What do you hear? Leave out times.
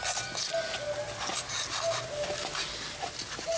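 A lump of charcoal scratching across a wooden spoon blank in many short, irregular strokes as the spoon outline is drawn.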